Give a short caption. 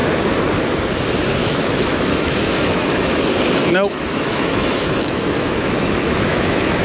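Steady rushing wind on the microphone mixed with breaking surf.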